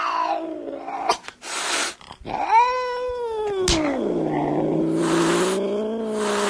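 Cat meowing and yowling: a falling meow at the start, then an arching meow about two and a half seconds in that runs into a long, low, drawn-out yowl. A few sharp clicks break in between the calls.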